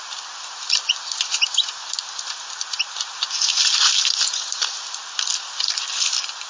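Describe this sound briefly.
A European greenfinch and a European goldfinch pecking and cracking sunflower seeds on a plastic feeder tray: irregular small clicks and taps.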